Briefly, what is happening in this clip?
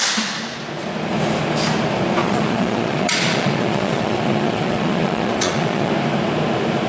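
MIG welding on steel tube.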